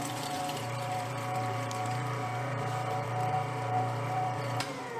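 Hobart half-horsepower industrial meat grinder's electric motor running with a steady hum while coarse-grinding venison. Near the end there is a click, and the motor's pitch then falls as it winds down.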